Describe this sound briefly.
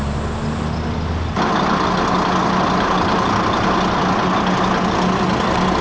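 Kiha 55-type diesel railcar's underfloor diesel engine idling steadily.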